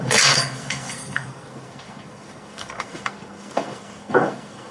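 The bolt of a Ruger American Ranch bolt-action rifle in 7.62x39 is worked with a sharp metallic clack about a third of a second in, chambering the next round after a shot. A few faint clicks follow. The next rifle shot cracks out at the very end, with its echo trailing off.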